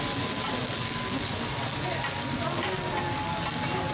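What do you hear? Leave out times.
A thick beef fillet searing on a hot steel teppanyaki griddle: a steady frying sizzle with scattered sharp ticks and pops.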